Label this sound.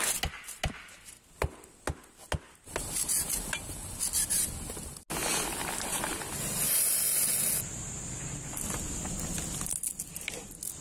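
rain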